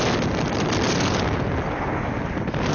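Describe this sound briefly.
Wind buffeting the microphone over the engine and tyres of a 1995 Holden VS Commodore sliding on a dirt road. It is a loud, dense rush with no clear engine note standing out.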